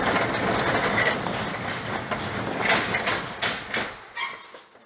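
Steel roller coaster car rattling and rumbling along the track at speed, with a few loud clacks about three to four seconds in. The noise then falls away quickly as the car slows on a straight stretch of track, with one last sharp clack near the end.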